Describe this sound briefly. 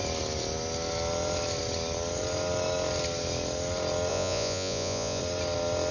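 Engine brush cutter running at steady high revs while cutting grass.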